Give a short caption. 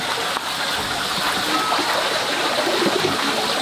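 Steady rushing water noise, with short low bird calls now and then.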